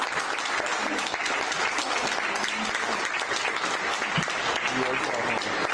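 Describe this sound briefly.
A church congregation applauding steadily for a long stretch.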